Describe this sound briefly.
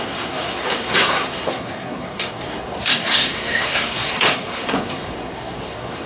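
A few sharp clicks and knocks with some rustling as a metal stand with a boom arm is handled and adjusted.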